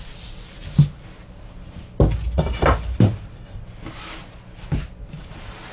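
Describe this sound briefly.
Wooden rolling pin working a sheet of soba dough.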